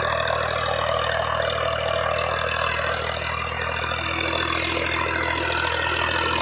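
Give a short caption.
Farmtrac 60 tractor's diesel engine running steadily as the tractor works across the field, fading slightly as it draws away.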